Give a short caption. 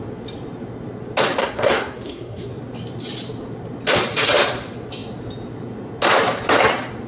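Metal silverware clattering and clinking as pieces are handled and dropped into a plastic cutlery tray in a kitchen drawer.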